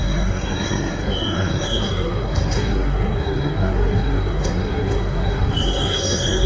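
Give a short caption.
SMRT Circle Line C830 train running, heard from inside the car: a steady low rumble.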